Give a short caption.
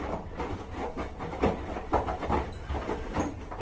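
Front-loading washing machine washing: laundry and soapy water sloshing and thudding as the drum turns, over a low motor rumble.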